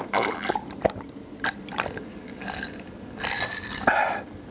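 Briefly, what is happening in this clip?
Close-miked drinking from a plastic cup: gulps and swallows, with wet lip and mouth clicks between sips and a few louder breathy bursts.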